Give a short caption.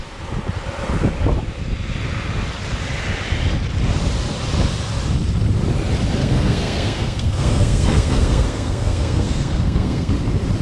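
Wind buffeting the GoPro Hero7 Black's microphone while skiing downhill at speed, a steady rushing noise with low gusty rumble, together with the hiss of skis running over the snow.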